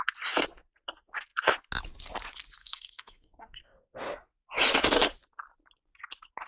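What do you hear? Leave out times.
Close-miked eating: chewing and slurping of noodles and soup, in irregular loud bursts with quieter stretches between.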